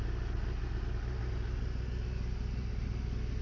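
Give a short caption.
Kawasaki ZX-10 sport bike's inline-four engine idling steadily.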